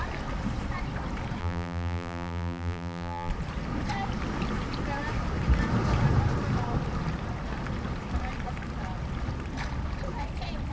below the frame of lighthouse iron doors